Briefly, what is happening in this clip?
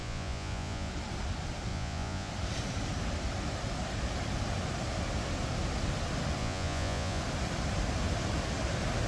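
Roar of Victoria Falls' Main Falls.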